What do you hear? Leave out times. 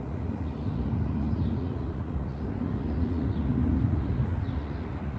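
Outdoor background.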